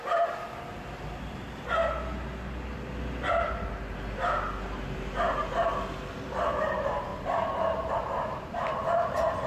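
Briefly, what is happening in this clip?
A dog barking over and over in short, irregular runs of barks.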